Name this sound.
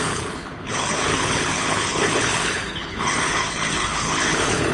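demolition hammer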